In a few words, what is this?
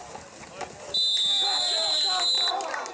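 whistle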